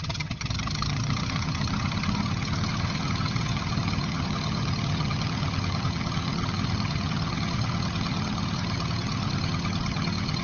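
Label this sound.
aircraft engine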